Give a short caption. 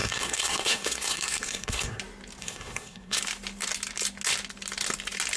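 Packs of 2019-20 Panini Hoops Premium basketball cards being torn open by hand: plastic wrappers crinkling and tearing in irregular spells.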